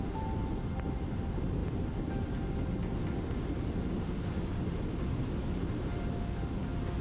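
Steady low rumble of a car driving along a wet road: tyre and road noise with the engine underneath, holding even throughout.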